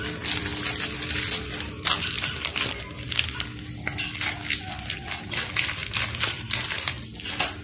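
Irregular crinkly rustling and crackling, a dense run of short crackles that thins out and goes quieter near the end.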